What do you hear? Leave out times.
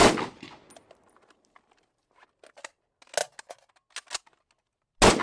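FN FAL-pattern semi-automatic rifle firing.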